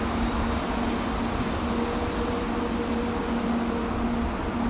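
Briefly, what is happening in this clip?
Shinkansen train noise: a steady, loud rushing with a constant low hum.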